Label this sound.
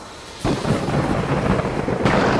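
thunderstorm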